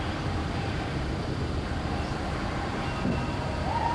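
Steady low outdoor rumble with no clear single source, and one short knock about three seconds in.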